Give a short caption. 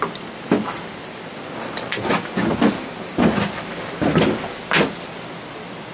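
Scattered, irregular clicks, taps and light knocks of hand-tool work on a generator's plastic airbox: a screwdriver turning nuts onto the studs and the airbox parts being handled and fitted.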